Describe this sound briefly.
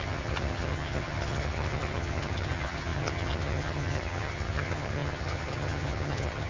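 Steady rain falling, with many separate drop hits over an even wash of rain noise and a low rumble underneath.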